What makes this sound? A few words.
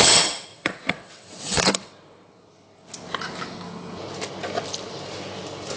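water tap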